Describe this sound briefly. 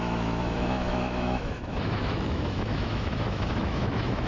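Yamaha Raptor 700R's single-cylinder four-stroke engine, fitted with an aftermarket Monster exhaust, running loudly under throttle while the quad is ridden.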